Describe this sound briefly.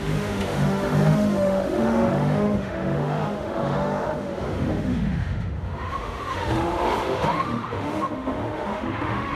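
A car doing burnouts and donuts: its engine revs up and down over and over while the tires squeal on the pavement. Spectators' voices and laughter mix in.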